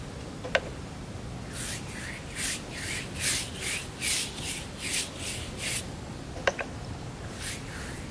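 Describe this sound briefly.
Flat paintbrush swishing back and forth over a wooden chair, brushing on a glossy wood finish.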